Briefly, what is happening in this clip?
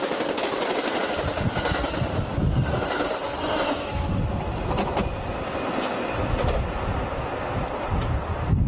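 Metra commuter train of bilevel cars with an F40PHM-2 diesel locomotive passing the platform at speed.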